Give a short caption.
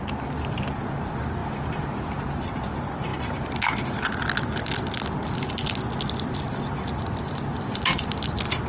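Charred eggshell being cracked and peeled by gloved fingers.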